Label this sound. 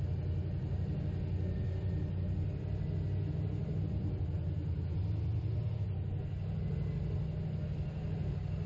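vehicle engine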